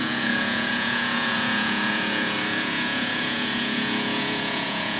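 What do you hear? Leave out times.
Two-spindle CNC wood lathe running its automatic turning cycle: the spindles spin the wood blanks while the cutters shape them, making a loud, steady machine hum and whir.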